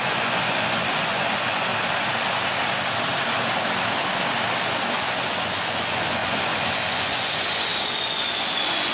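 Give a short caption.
Lockheed C-130 Hercules's Allison T56 turboprop engines running with a loud rushing noise and a steady high whine.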